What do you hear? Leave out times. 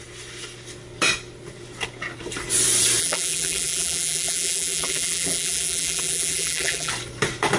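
Dishes being washed by hand in a kitchen sink: scattered clinks and knocks of plates, a cup and plastic containers.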